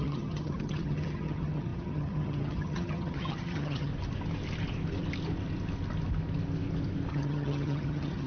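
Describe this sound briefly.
Pontoon boat's outboard motor idling steadily, with scattered short clicks and knocks from handling bait and tackle on the deck.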